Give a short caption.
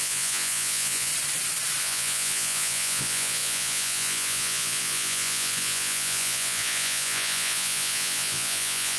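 Raw ground beef patty with sliced onion pressed into it sizzling on a preheated electric griddle.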